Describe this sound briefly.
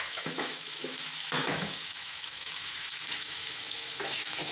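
Sliced onions sizzling steadily in hot oil in a metal kadai, stirred with a wooden spatula that scrapes the pan and now and then knocks against it.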